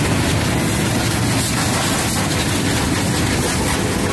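Pressure-washer jet spraying water onto a motorcycle: a steady, even hiss of high-pressure spray hitting the bike and the wet concrete floor.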